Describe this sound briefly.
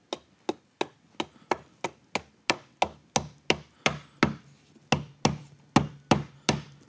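White rubber mallet tapping the top piece of a wooden lamp base down onto glued dowels, seating the joint.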